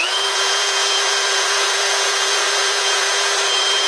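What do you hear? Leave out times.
Electric drill running in two bursts.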